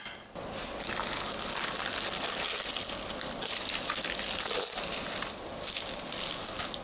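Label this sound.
knife chopping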